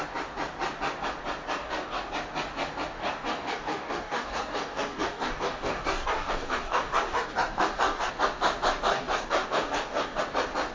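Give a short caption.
Ex-Canadian National Mikado steam locomotive #3254 working steam with a steady, rhythmic exhaust chuff that grows louder as it approaches.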